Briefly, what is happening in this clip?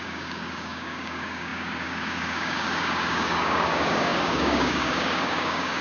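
Deutz-Fahr tractor engine running steadily as it pulls a McHale F5500 round baler along a straw swath.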